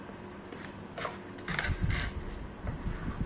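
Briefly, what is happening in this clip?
Small clicks and taps of hands handling wires and a black plastic lamp housing.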